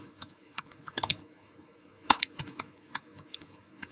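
Typing on a computer keyboard: a run of quick key clicks, with a pause of about a second midway before the clicking resumes.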